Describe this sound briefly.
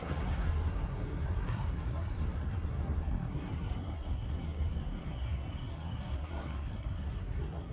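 Steady low rumble of outdoor background noise.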